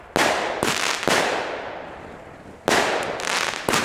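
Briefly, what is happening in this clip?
Albert 'Extreme Terror' firework battery (48 shots, 20 and 24 mm) firing.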